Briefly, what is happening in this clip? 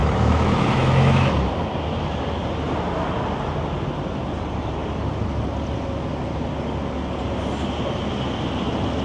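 Downtown street traffic.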